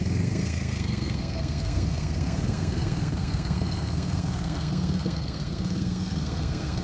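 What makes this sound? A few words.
truck engine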